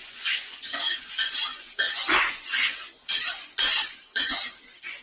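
Spatula scraping and tossing fresh rice noodles around a wok, in quick, scratchy strokes about twice a second.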